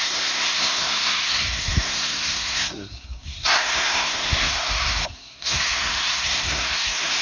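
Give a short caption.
Compressed-air blow gun hissing in about five long blasts with short pauses between, blowing dust out of a Bobcat 763's engine air filter element.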